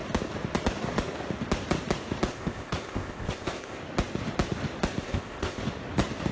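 Aerial fireworks going off: a rapid, irregular string of sharp pops and bangs, about three or four a second, over a steady hiss.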